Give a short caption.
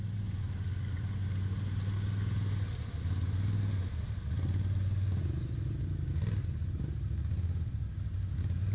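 ATV engines running steadily, a deep even drone from the quad carrying the camera and other quads wading through muddy water.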